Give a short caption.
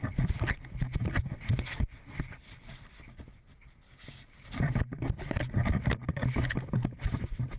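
Camera strapped to a dog knocking and rubbing against its wet fur as the dog trots through shallow water on wet sand, with its paws splashing.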